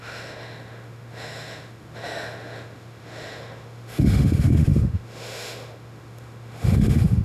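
A woman breathing hard from exertion during leg lifts: soft breaths about once a second, with two loud, low puffs of breath, the first about four seconds in and the second about six and a half seconds in.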